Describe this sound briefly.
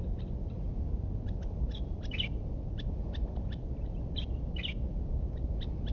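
Small birds chirping in short, high, scattered calls, over a steady low rumble.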